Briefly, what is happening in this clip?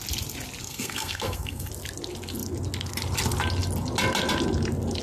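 Pork pieces sizzling in hot fat in a metal cauldron over a wood fire, stirred with a metal ladle that clinks and scrapes against the pot, with a few louder low thumps.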